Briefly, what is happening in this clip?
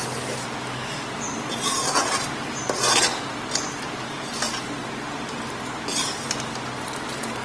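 A spatula stirring and scraping wheat flour roasting in ghee around an aluminium kadhai, with about half a dozen irregular scrapes against the pan. A steady low hum runs underneath.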